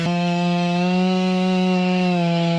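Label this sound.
chainsaw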